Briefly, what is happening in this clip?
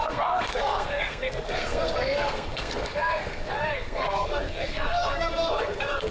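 Players and spectators shouting and calling out across an open baseball field, starting with a held yell.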